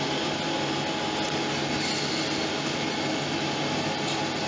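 Steady hum and rush of a kitchen ventilation fan, with a few faint taps of a knife on a wooden cutting board as a chicken breast is sliced open.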